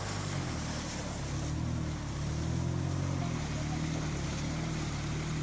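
Mitsubishi Pajero's engine pulling at low revs, its pitch rising and falling, as the 4x4 drives through a flooded stream bed with water rushing and splashing around its tyres.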